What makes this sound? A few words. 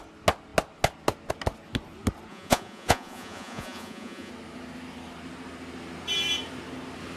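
joint cracking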